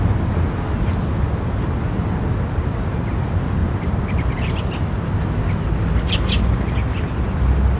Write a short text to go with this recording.
Birds singing, Traffic Sound, Rode NT4+Zoom H4n